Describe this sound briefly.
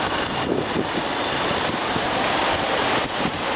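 Steady engine and road noise of vehicles moving slowly through street traffic.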